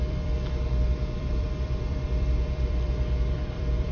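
Steady low drone of a ship's running machinery, with a thin constant whine above it.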